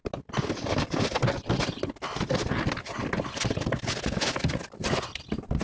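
Plastic bumper cover being pushed by hand into the fender lip at the wheel well, making a quick, irregular run of clicks, knocks and scrapes as it is worked into place.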